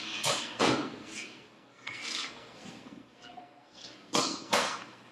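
Several short rubbing and knocking noises, about six in all, with the two loudest close together near the end.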